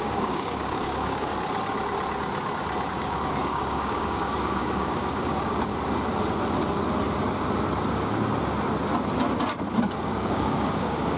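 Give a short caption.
Diesel tractor engines running steadily as tractors drive through deep mud one after another.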